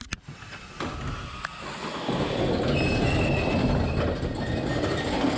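Corrugated metal roll-up shop door being lifted open by hand. A few sharp clicks come first, then the slats rattle loudly as they roll up, with a brief high squeal about three seconds in.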